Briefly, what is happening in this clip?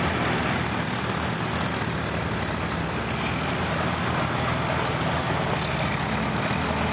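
Antique farm tractor engines running at a slow, steady pace as tractors roll past one after another, including a red Farmall, giving a steady low engine note.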